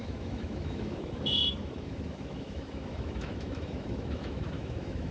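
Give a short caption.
The engine of a moving vehicle running steadily under road and wind noise while driving.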